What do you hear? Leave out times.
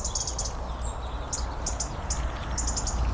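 Short, high chirps repeating in quick clusters of two to five, from a small bird or insect in the grass, over a steady low rumble.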